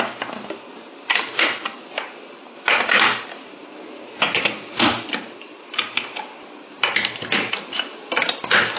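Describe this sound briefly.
Large plastic building blocks being handled and pressed together: irregular plastic clicks and clacks, some in quick clusters, with short pauses between.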